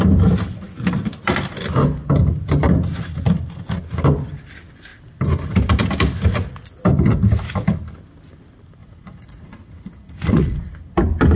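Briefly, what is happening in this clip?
A screwdriver prodding and scraping the rusted-through underbody of an Opel Kadett Caravan, with irregular bursts of knocks, scrapes and clinks as rotten metal and underseal crack and flake away.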